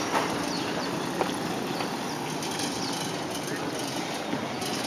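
Street traffic noise: motorcycle engines running under a steady hiss, with two short knocks about half a second and one and a half seconds in.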